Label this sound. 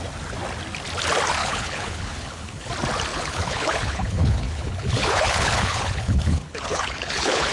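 waves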